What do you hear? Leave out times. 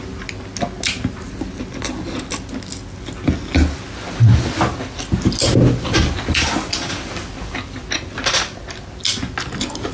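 Someone eating a crisp cracker (krupuk), with loud crunching bites in irregular bursts and quieter chewing between.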